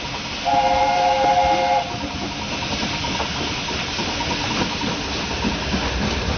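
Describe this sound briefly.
Steam locomotive whistles, each a chord of several notes.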